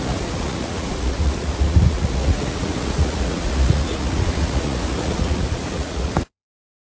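Wind buffeting the microphone: a steady rushing hiss with gusty low rumbles, which cuts off suddenly about six seconds in.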